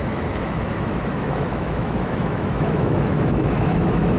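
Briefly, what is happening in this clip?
Electric motor whine from an RC4WD Riinox rock crawler's two Novak Fifty Five motors mounted on its Bully axles as it creeps over rocks: a thin whine that sinks slightly in pitch.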